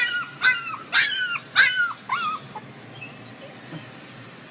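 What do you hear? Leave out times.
Puppy yelping.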